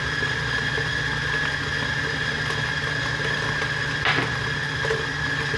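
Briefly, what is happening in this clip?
Stand mixer motor running steadily at high speed, a constant whine, as its paddle creams butter and sugar.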